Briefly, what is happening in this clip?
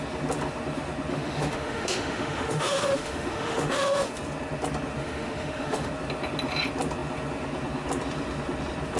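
Lorch toolroom lathe running: a steady hum from the motor and drive, with frequent light ticks and rattles.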